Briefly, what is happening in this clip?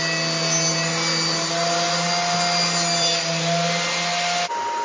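A table saw runs steadily as it rips a thin sheet-stock panel for drawer bottoms, a steady motor hum under the cutting noise.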